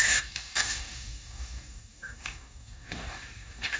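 Aerosol rust-remover spray hissing into a corroded, seized car hood lock: a short burst at the start and a second brief one just before a second in. A few faint clicks follow as the lock and can are handled.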